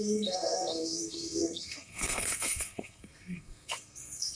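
Junglefowl rooster flapping its wings in a short loud flurry about halfway through as two cocks spar, with a few soft knocks after it. High chirping of small birds runs underneath.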